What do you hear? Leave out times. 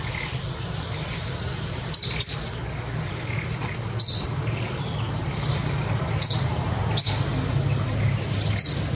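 A bird chirping over and over.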